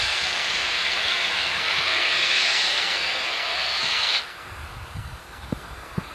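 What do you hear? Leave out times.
SR U Class No. 31806 steam locomotive letting off steam.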